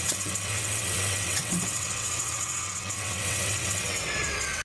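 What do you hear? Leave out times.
Circular saw running with a steady motor hum and blade whine. A few sharp knocks come as red onions hit the spinning blade and are cut apart.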